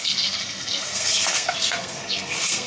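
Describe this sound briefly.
Small birds chirping over and over in short, high calls.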